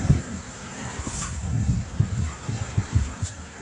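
Strong wind blowing through trees, a steady rushing hiss, with gusts buffeting the phone's microphone in irregular low rumbling thumps.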